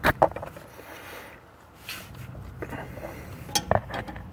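Sharp metallic clinks of a hand wrench against the fittings of an engine coolant line being tightened: two loud ones about a quarter second in, and a few more near the end.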